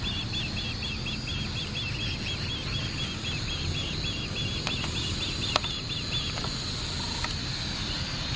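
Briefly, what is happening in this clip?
Osprey calling.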